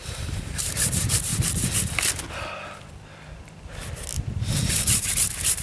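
Hand-drill friction fire: a wooden spindle spun back and forth between the palms, rasping as it drills into a wooden hearth board. It comes in two spells with a short pause between them.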